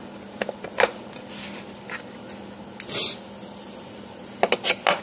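AA batteries being pressed into a plastic radio-control transmitter's battery compartment: scattered light clicks and taps against the spring contacts and plastic case, with a short scrape about two and a half seconds in and a quick run of clicks near the end.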